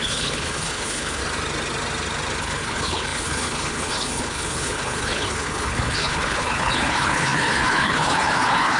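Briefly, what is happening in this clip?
A car going by.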